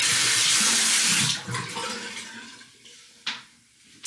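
Water running from a tap into a sink, shut off about one and a half seconds in and trickling away; two small knocks near the end.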